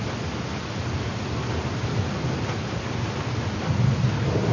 Warwick Blvd, Kansas City, MO, USA - KCMO afternoon thunderstorm
28 August 2018